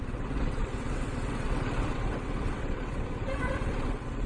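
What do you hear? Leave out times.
Ride-along sound of a motorcycle moving slowly through town traffic: steady engine and wind noise on the microphone, with vehicle horns honking several times.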